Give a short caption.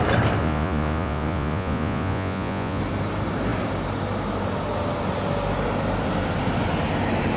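Steady road traffic noise, swelling and fading as vehicles pass.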